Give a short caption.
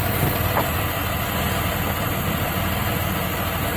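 A 2008 Chevrolet Impala's engine idling steadily, a low even hum with no change in speed.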